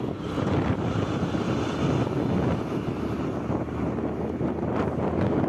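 Steady wind rush on the microphone of a moving motorcycle, mixed with engine and road noise.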